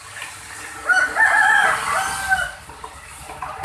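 A loud, long animal call with several pitched parts that rise and fall, lasting about a second and a half, followed by a sharp click near the end.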